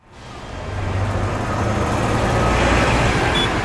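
City traffic ambience fading in: a steady wash of road traffic noise with a low rumble.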